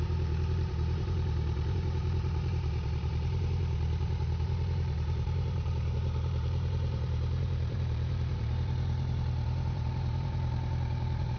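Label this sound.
ATV engine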